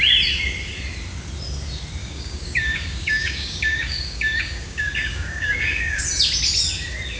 Brajani, Kastav, Blackird-forest
Blackbirds, cuckoo...
rec setup: X/Y Senhaiser mics via Marantz professional solid state recorder PMD660 @ 48000KHz, 16Bit
22 May 2003, 19:14